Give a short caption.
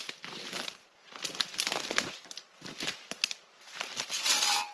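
Dead brush and dry branches crunching and snapping as they are trampled and pulled through by hand.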